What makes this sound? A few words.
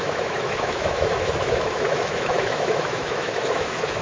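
running water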